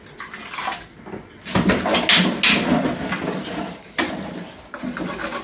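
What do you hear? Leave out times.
A metal spoon stirring yogurt in an enamel bowl, scraping and knocking against it in irregular clicks, with a few louder knocks.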